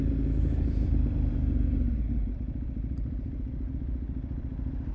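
Ducati 848 L-twin engine running as the motorcycle rides along, with low wind rumble on the microphone. About two seconds in the engine note drops and gets quieter, then carries on steadily.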